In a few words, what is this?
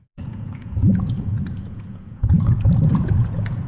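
underwater water noise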